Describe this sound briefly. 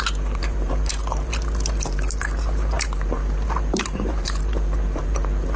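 Close-miked eating: biting, gnawing and chewing spicy braised meat on the bone, with many small crunches and wet clicks at an irregular pace, over a steady low electrical hum.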